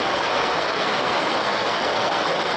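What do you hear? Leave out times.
The River Swale running shallow and fast over a stony riffle: a steady sound of water rushing and babbling over stones.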